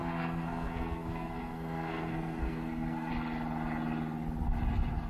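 Motorboat engine running at a steady pitch, a constant hum that cuts out about four and a half seconds in. Low rumbling knocks follow near the end.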